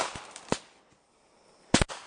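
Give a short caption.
Consumer fireworks firing roman-candle shots.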